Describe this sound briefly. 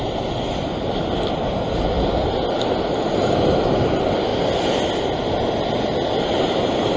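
Ocean surf washing against a rock ledge: a steady rushing noise that swells and eases a little.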